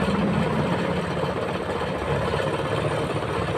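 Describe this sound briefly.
Air compressor running steadily with the hiss of a spray gun laying clear coat on a car's front bumper.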